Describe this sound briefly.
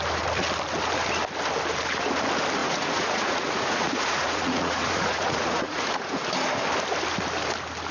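Young crocodiles thrashing in shallow water as they are fed, a steady churning of water broken by many sharp splashes.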